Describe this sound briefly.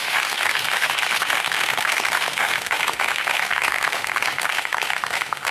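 Crowd applauding.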